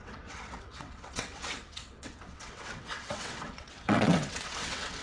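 Cardboard box and folded plastic inflatable being handled and pulled apart, a run of light scraping and rustling, with a louder burst of crinkling and rustling about four seconds in.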